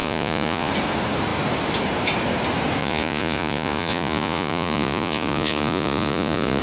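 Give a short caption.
Steady rushing noise of fast-flowing floodwater through streets, with a few faint sharp ticks.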